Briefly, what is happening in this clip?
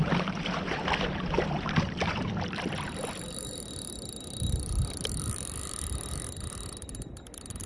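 Water sloshing and rushing against a kayak's hull as it moves over open sea, with some wind on the microphone.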